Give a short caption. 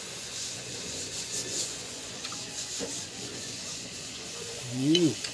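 Close-up chewing and wet mouth noises of a person eating boiled squid, with small clicks and smacks scattered throughout.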